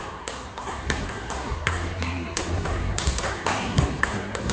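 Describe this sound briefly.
Table tennis ball clicking sharply off paddles and the table, many quick hits in a steady run through a rally.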